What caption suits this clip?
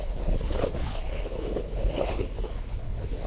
wood balls friction, scrape
Medium to small sized wooden balls rubbing against each other.